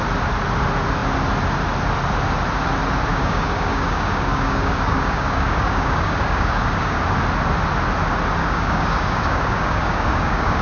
Tech Note : Sony PCM-M10 internal microphones.